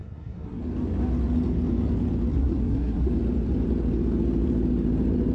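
Drag-racing sport bike engine running steadily and loudly. It comes in about a second in.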